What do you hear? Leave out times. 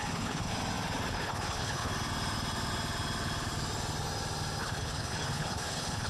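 Kawasaki 14 hp single-cylinder engine of a 1996 John Deere LX176 lawn tractor running steadily at idle. It idles smoothly, without surging, despite years of sitting on old gas.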